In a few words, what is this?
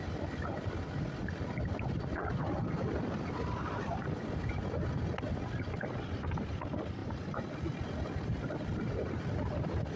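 motor scooter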